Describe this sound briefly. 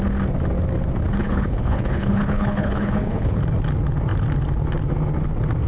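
Steady engine and tyre noise of a moving car heard from inside its cabin.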